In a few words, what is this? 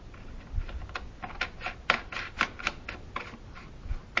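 binding post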